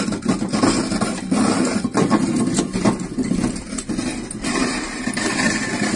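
Motor-driven wood lathe running as a hand chisel cuts into a spinning wooden log being turned into a madal drum shell, with irregular scraping knocks from the cutting. The knocking stops about two thirds of the way through, leaving the lathe running steadily.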